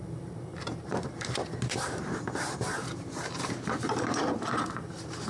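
Cardstock being handled, lined up and pressed down by hand: scattered light taps and paper rustling that begin about a second in, with a sharper tap about two seconds in and another near the end.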